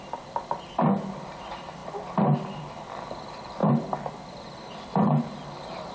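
Slow, evenly spaced muffled drum beats, five in all, about one every one and a half seconds, over a steady hiss.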